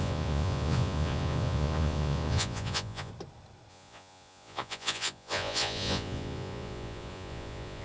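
Daihatsu Tanto Exe's 658 cc three-cylinder engine idling, heard from inside the cabin. It is switched off with a couple of clicks, goes quiet for about two seconds, then there are more key clicks and it cranks, catches and settles back into a steady idle.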